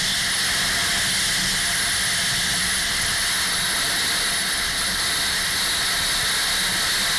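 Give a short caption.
Motorcycle riding at road speed.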